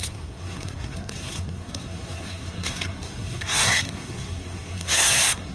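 Hard plastic RC kit parts being worked by hand: faint clicks of small parts, then two short scraping noises near the end, the second with a rising squeak.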